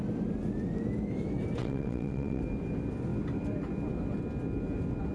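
Airbus A320 jet engines spooling up to takeoff thrust, heard inside the cabin: a loud steady rumble with an engine whine that rises in pitch over the first two seconds and then holds steady, the sign of the takeoff roll beginning. A light click about two seconds in.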